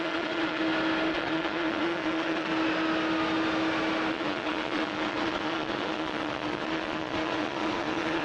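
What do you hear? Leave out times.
Boeing 737-800 jet engines at takeoff power during the takeoff roll and lift-off.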